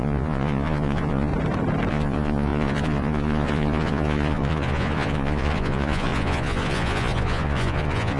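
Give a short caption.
Motorcycle engine running steadily under way, with wind rushing over the microphone.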